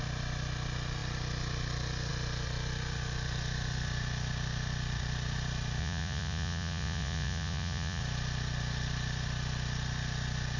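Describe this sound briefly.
Briggs & Stratton 190cc single-cylinder engine on a pressure washer running at a steady speed. It runs evenly, without surging or dying, now that its clogged carburetor jet has been cleaned out.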